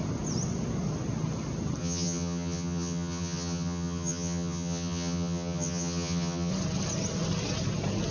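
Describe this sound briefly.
A steady low engine hum, like a motor vehicle running nearby, over a constant noise haze.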